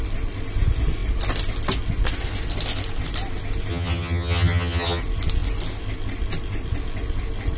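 Thin plastic parts bags crinkling and rustling in the hands in irregular bursts, over a steady low hum.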